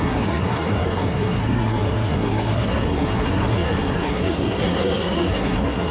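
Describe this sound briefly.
Osaka Metro 24 series subway train running away from the platform into the tunnel. Steady wheel-on-rail rumble with a held motor hum and scattered clicks of wheels over rail joints.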